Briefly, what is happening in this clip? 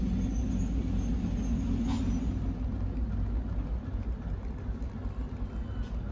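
ChME3 diesel shunting locomotive idling.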